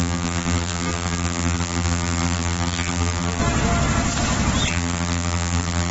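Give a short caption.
A steady low engine hum with a fast, even pulse, like an engine idling, with a few faint short chirps over it.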